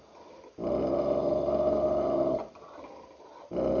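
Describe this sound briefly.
Large mastiff-type dog growling at its own reflection in a mirror.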